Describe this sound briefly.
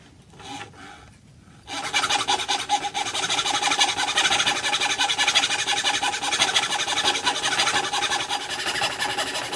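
Antique New Rogers treadle fretsaw cutting oak: the fine blade strokes rapidly up and down through the wood with a steady rasping.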